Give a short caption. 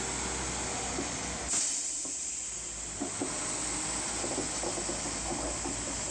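Two coupled Class 172 Turbostar diesel multiple units pulling away from a station stop. Their diesel engines run under load and the wheels rumble on the rails, growing louder as the train accelerates past.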